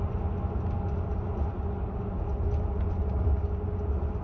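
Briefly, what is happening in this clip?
Interior noise of a motor coach cruising on a highway: a steady low rumble of engine and road with a constant hum and a few small clicks and rattles.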